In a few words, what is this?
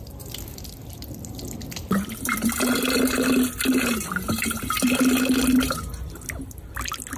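water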